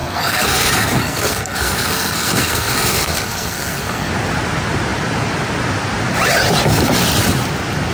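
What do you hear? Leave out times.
Axial SCX6 Honcho 1/6-scale RC crawler's electric motor and drivetrain whining in spurts as it crawls over rocks, with dry leaves crunching under its tyres.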